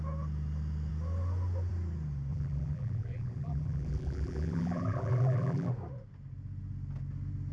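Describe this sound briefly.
Off-road Jeep engine running at a low, steady rumble while rock crawling, revving up and easing back several times as it works over the ledges.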